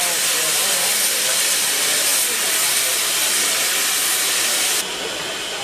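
Safety valves of the GWR Castle Class 4-6-0 steam locomotive no. 7029 Clun Castle blowing off: a loud, steady hiss of escaping steam, the sign that the boiler has reached full working pressure while the engine stands. The hiss stops abruptly near the end.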